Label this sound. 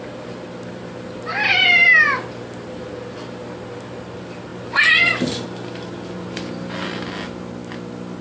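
cat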